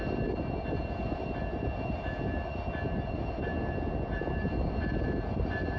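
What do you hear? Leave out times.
Diesel freight locomotive running with a steady, dense rumble.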